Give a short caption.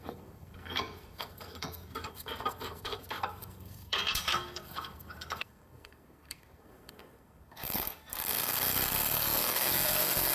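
Metal tools and suspension parts clinking and knocking in scattered strikes during hand work on a car's front hub.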